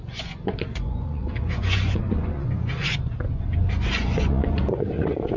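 A kitchen knife slicing chunks off a firm, peeled vegetable held in the hand: about five short rasping cuts roughly a second apart, with small clicks of pieces dropping into a bowl, over a low rumble.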